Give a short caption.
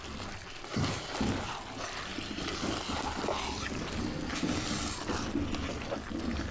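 Chicken sizzling as it fries in a hot cast-iron Dutch pot over charcoal, stirred with a wooden spatula that scrapes and clicks against the pot.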